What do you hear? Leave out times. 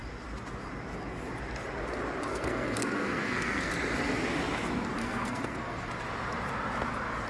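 Road traffic: cars passing one after another on a wet road. Each pass is a rising and falling swell of tyre hiss over a steady low rumble.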